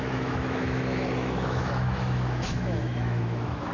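A vehicle engine running at a steady idle, its pitch dropping slightly about two and a half seconds in, with a brief sharp click at the same moment.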